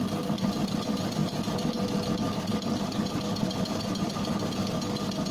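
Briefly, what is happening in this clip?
Commercial bakery stand mixer running steadily at speed, its motor and gearing humming with a few steady tones as the spinning beater works sponge cake batter in a stainless steel bowl.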